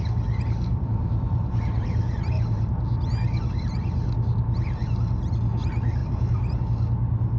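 Spinning reel being cranked, giving small irregular squeaks and creaks, over the steady low hum of the boat's engine.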